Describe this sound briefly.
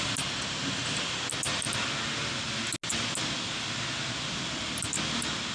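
Keystrokes and clicks of a computer keyboard and mouse during text editing.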